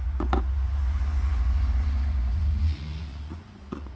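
Road traffic going past: a vehicle's low rumble swells and then drops off abruptly about three seconds in. A few sharp handling clicks come near the start and near the end.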